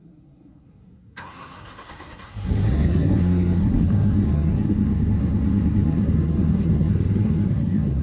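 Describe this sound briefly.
Cold start of a 1995 Land Rover Defender 90's 3.9-litre V8.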